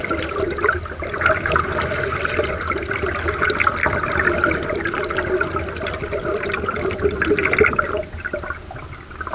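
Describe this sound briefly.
Water lapping, trickling and splashing against the nose of a stand-up paddleboard as it glides through calm river water.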